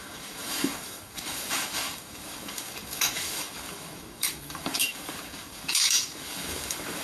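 Metal hand tools clinking and clattering as they are handled, a few sharp clinks with the loudest cluster about five and a half seconds in, when a pipe wrench is picked up.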